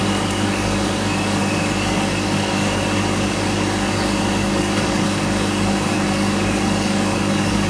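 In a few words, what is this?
washing machine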